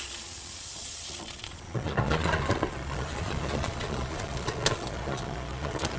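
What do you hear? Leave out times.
Wheeled excavator running with a steady engine hum and a faint hydraulic whine, over a run of sharp clinks of stones and tools.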